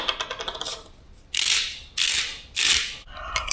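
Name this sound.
salt shaker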